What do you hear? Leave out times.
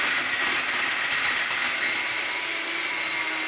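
Countertop blender with a glass jar blending dry coconut chunks in warm water.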